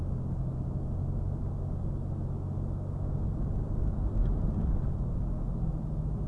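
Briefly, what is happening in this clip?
Steady engine and road drone of a Toyota FJ Cruiser cruising at about 40 to 45 mph, from its 4.0-litre V6 and tyres. A low hum holds steady.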